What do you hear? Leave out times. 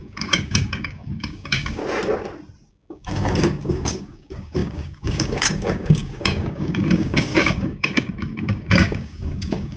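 Small steel parts and hand tools clicking and clacking against the metal housing of a spring balancer as it is worked on by hand. The clicks come irregularly, with two short silent breaks.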